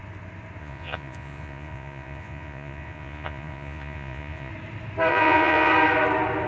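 Diesel freight locomotive (a CP AC4400CWM) sounding its air horn for the grade crossing, starting about five seconds in. The chord is loudest for about a second and then keeps sounding more softly, over the low rumble of the approaching train.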